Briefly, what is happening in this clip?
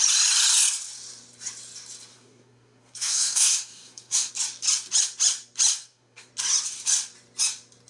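RC car's electric motor and gears whirring in many short, stuttering bursts.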